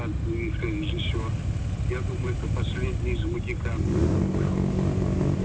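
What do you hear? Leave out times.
Big touring motorcycle's engine running at low parade speed, a steady low drone.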